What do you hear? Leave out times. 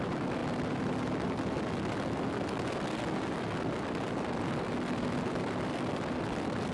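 Can-Am Spyder three-wheeler's engine running at road speed under a heavy rush of wind over the microphone.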